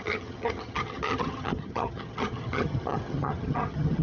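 Golden retriever panting close by, about three breaths a second, with one sharp knock about halfway through.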